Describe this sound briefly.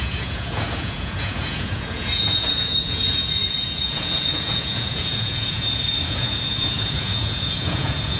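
Long CSX intermodal freight train of double-stacked container cars rolling past, a steady low rumble with high-pitched wheel squeal that comes and goes.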